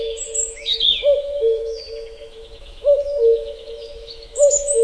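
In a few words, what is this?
cuckoo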